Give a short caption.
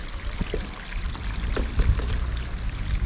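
Water pouring in a steady rushing stream, with a few knocks.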